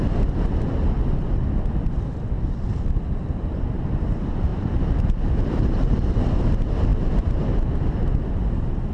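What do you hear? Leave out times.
Wind rushing over a paraglider pilot's camera microphone in flight on the descent to landing: a steady, loud, low rush of airflow that dips a little a few times.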